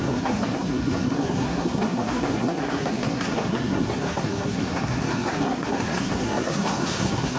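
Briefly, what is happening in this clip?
Pakistan Railways passenger coach running at speed, heard at its open doorway: a steady rumble of wheels on the rails with a light clickety-clack running through it.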